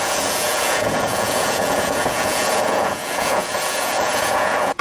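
Cutting torch running with a loud, steady rushing hiss, cutting through steel of a bulldozer's track idler spring assembly. It stops near the end with a single sharp metal knock.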